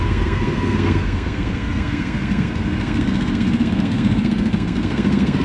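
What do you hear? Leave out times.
Honda CRF300L Rally motorcycle engine running while being ridden, its note rising and falling with the throttle, over road and wind noise. The sound changes abruptly several times as separate riding clips follow one another.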